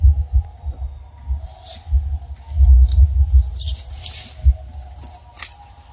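A macaque biting and chewing a crisp cucumber, giving a scattering of sharp crunching clicks. Low rumbling thumps on the microphone run underneath.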